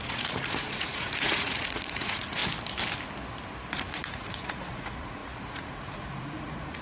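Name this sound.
plastic bag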